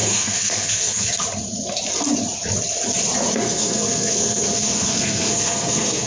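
A steady rushing noise like running water throughout, with a few sharp clicks of a metal spoon against a plastic bowl of fried rice vermicelli in the first half.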